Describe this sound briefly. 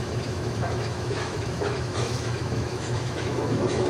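Steady bowling-alley rumble of pinsetter machinery and rolling balls.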